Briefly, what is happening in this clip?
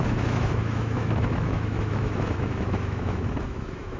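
Kawasaki Versys 650 parallel-twin engine running at a steady cruise beneath heavy wind rush on the microphone.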